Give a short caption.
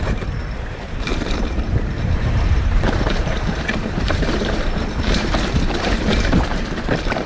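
Giant Trance Advanced Pro 29 mountain bike rattling and clattering over a rough dirt trail, tyres crunching on rock and gravel, with wind buffeting the microphone.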